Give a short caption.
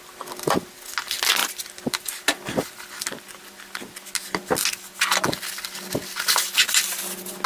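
Cordless drill spinning the shaft of a small brushless motor clamped in its chuck while sandpaper polishes the shaft to fit its bearings.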